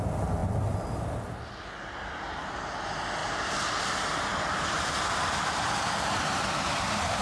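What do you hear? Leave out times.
Mercedes-Benz EQC 400 electric SUV: first a low road rumble heard inside the cabin with a faint rising electric-motor whine as it accelerates.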